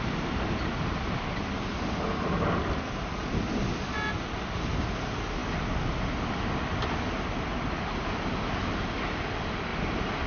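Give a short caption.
Many diesel excavators and dump trucks running across an earthworks site at once, blending into a steady engine din.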